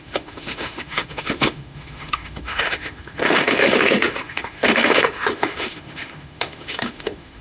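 Paperboard box being handled and opened: small clicks and rustles, with two longer scraping swishes of cardboard rubbing about three and a half and five seconds in.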